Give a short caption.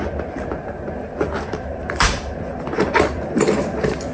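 Items being taken out of a handbag and put down: a series of sharp clicks and knocks.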